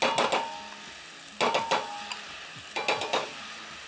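A metal spoon rapped against the rim of a frying pan in four quick bursts of several ringing taps, about every second and a half. Each burst knocks off batter, which scatters in drops into the hot oil to fry as tempura crumbs (agedama). Under the taps the oil sizzles steadily.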